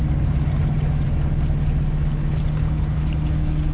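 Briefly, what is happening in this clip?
A moored fishing boat's engine idling with a steady low hum, with a few faint knocks from the work around it.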